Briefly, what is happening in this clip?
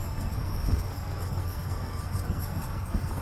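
Insects trilling steadily: one continuous high tone with quick, evenly repeated chirps higher still. Soft footsteps of sneakers on asphalt can be heard beneath.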